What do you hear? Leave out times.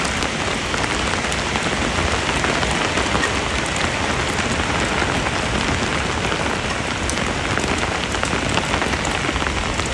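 Steady rain falling on the forest, with the light ticks of individual drops close by.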